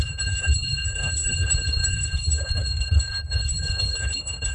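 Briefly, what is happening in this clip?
Balinese priests' brass handbells (genta) rung continuously with a fast, even shimmer of high ringing tones, over a steady low rumble.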